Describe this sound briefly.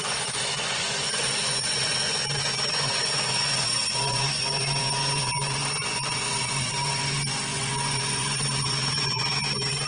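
Electric drive motors of an in-pipe crawler robot running steadily as it drives along the pipe: a low whirring hum with a constant high whine and scattered clicks and rattles.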